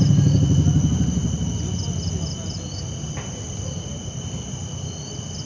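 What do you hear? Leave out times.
Steady nighttime insect chorus, crickets trilling in a constant high-pitched drone with small repeated chirps.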